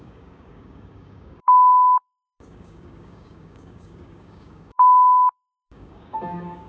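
Two loud, steady one-kilohertz bleeps, each about half a second long and each cut to dead silence: an edited-in bars-and-tone test tone. Near the end a few grand piano notes begin.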